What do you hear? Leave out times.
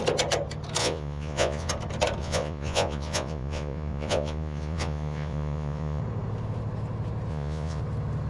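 Rollback tow truck's engine running steadily.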